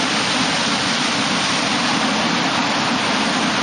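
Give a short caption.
Ocean surf washing over and around a rock revetment: a steady, continuous rush of water.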